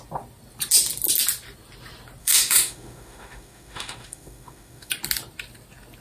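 King crab leg shell crackling and clicking as it is pulled apart by hand to get the meat out: a handful of short, crisp cracks, the loudest about two and a half seconds in.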